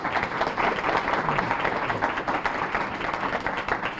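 An audience applauding, breaking out suddenly into dense, steady clapping.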